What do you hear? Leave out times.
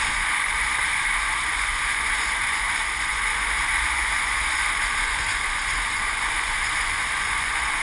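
Steady rushing noise of a downhill longboard ridden at speed: wind buffeting the camera microphone over the roll of urethane wheels on asphalt, with no change through the run.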